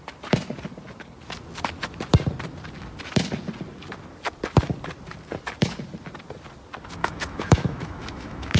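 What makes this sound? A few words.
soccer ball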